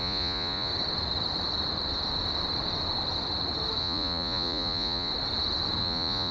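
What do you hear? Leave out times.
Steady high-pitched chorus of night insects, one unbroken shrill tone, with a faint low background rumble underneath.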